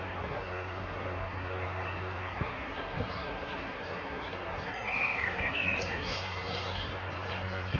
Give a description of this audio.
Birds in a little forest in front of the beach, Houlgate, Normandy, France, Zoom H6